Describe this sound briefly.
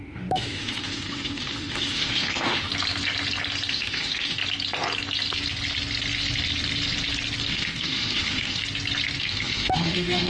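Kitchen knife slicing shallots on a plastic cutting board.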